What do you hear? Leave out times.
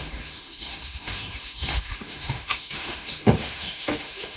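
Irregular knocks and rubbing of a thin wooden rolling pin rolling out flatbread dough on a round wooden board, mixed with footsteps on a hard floor.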